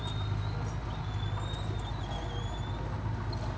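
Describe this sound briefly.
Nissan Diesel dump truck's diesel engine running steadily at low revs as the loaded truck manoeuvres.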